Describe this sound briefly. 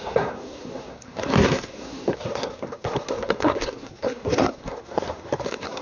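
Scattered light knocks, clicks and rustles of hands and small tools working on a stitched plywood kayak hull.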